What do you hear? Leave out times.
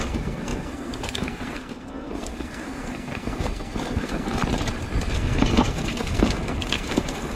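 Downhill mountain bike rolling fast down a dirt and rock trail: tyre noise over the ground with a constant rattle of clicks and knocks from the chain and frame, over a low rumble.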